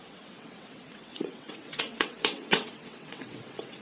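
Lips and a lip-gloss applicator making a quiet run of small wet clicks and smacks as fresh gloss is spread and the lips are pressed together. The clicks start a little over a second in and come about four a second at their busiest.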